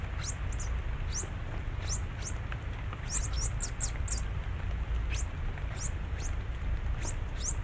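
Red-crested finches giving high, thin chirps, short and irregularly spaced, with several close together about three seconds in, over a low steady rumble.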